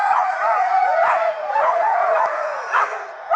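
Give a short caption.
A team of harnessed sled dogs barking and yipping, many at once.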